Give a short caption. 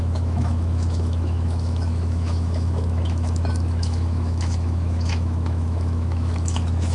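Eating by hand: scattered wet clicks and smacks from chewing and from fingers pulling apart grilled chicken inasal and scooping rice. A steady low hum runs underneath.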